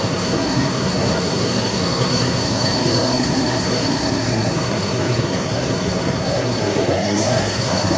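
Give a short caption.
Steady loud din of heavy industrial machinery running in a large factory hall.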